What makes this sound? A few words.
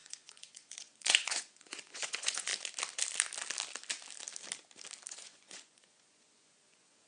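card packet wrapper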